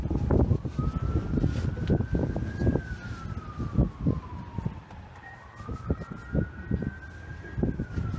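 A siren wailing some way off, its pitch rising and falling slowly through two long cycles.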